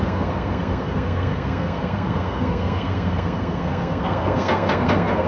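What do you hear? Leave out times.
Restored mid-century electric streetcar running along its track, heard from inside the car.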